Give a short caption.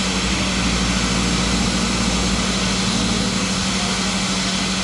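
Hot-air SMD rework station blowing a steady hiss over a low hum as a BIOS chip is set onto the motherboard's pads.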